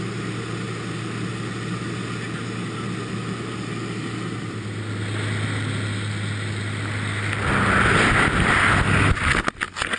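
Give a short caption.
Light propeller aircraft's engine droning steadily, heard inside the cabin and growing louder.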